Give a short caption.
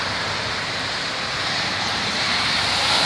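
Storm wind and heavy rain rushing, with gusts that swell and ease.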